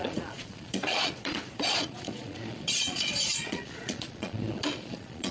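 A heavy fish-cutting knife striking a wooden log chopping block, with loud chops about a second in and just before two seconds. Around three seconds there is a clatter of metal with a brief ringing.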